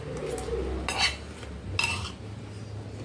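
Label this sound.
fork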